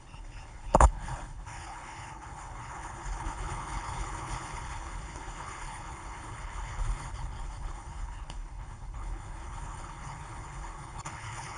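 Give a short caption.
Paraglider launch and flight heard on a helmet camera's microphone.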